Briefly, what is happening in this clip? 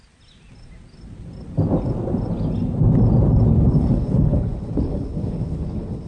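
Ambient rain-and-thunderstorm track: soft rain with a faint, regular high chirping.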